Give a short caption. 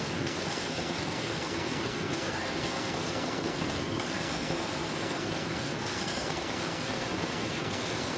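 Open-top freight wagons rolling past close by at speed: a steady, loud rumble of wheels on rail with clickety-clack over the rail joints and a few brief, faint wheel squeals.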